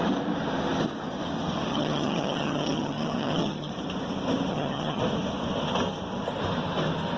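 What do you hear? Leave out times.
Freight train rolling slowly past in reverse, its wheels clacking and rattling over the rails.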